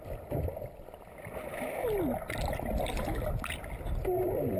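Underwater: a swimmer's muffled voice making two falling squeals, about two seconds in and near the end, the noise made to attract dusky dolphins. A few sharp clicks and a steady rush of water run underneath.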